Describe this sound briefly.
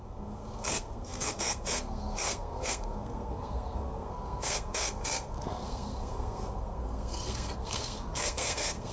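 Aerosol can of Army Painter white spray primer fired in short bursts, about a dozen brief hisses in three clusters with pauses between, coating a miniature lightly.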